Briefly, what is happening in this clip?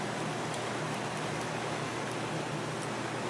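Steady loud rushing noise with a faint low hum, the workshop's background noise, with a few faint light metal ticks as clutch plates are set into a marine gearbox clutch pack.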